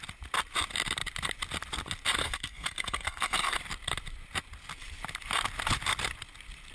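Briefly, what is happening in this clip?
Mountain bike descending a rough dirt and stone singletrack: tyres rolling over the trail, with frequent irregular clatters and knocks as the bike hits bumps and rocks.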